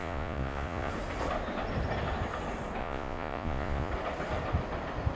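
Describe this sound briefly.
Passenger coaches of a departing train rolling over the station's tracks and points, their wheels clicking irregularly over rail joints at a steady, moderate level.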